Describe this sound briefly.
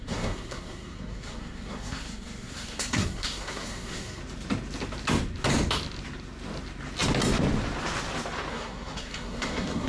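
Irregular knocks, thumps and scrapes of someone climbing about a wooden greenhouse frame and handling its clear plastic roof panels.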